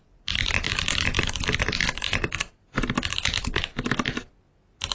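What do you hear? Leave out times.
Fast continuous typing on a Novel Keys NK65 Entry Edition mechanical keyboard. Its switches are lubed tactile frankenswitches, Nightwalker Solaris housings with Okomochi stems, and its stabilizers are plate-mounted. The typing stops briefly a few times.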